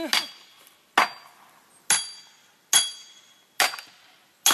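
A second axe hammering down on an axe stuck in a log, driving it through to split the wood: six sharp metal-on-metal strikes a little under a second apart, each with a short metallic ring.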